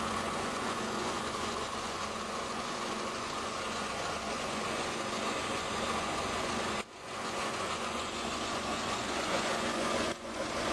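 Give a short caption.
Sun 506 distributor tester's drive motor running, spinning a Motorcraft distributor at low speed with a steady hum and whine.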